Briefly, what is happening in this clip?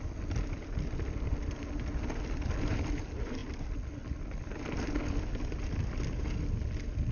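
Mountain bike rolling fast down a dirt singletrack: tyres running over packed dirt, scattered knocks and rattles from the bike over bumps, and steady wind rumble on the GoPro's microphone.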